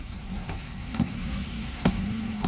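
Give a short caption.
Light clicks and taps of a capacitor's leads being fitted by hand into a circuit board, over a steady low hum.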